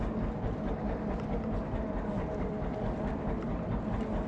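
Boat engine running steadily, a constant low hum with a rushing noise of wind and water over it.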